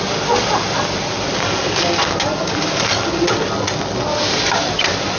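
Tiger prawn sizzling on a steel teppanyaki griddle, with several sharp clicks and taps of the chef's knife and spatula against the steel in the second half.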